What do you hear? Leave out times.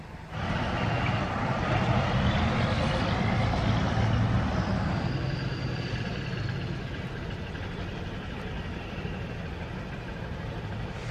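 Heavy trucks and cars passing on a street: low diesel engine rumble and tyre noise.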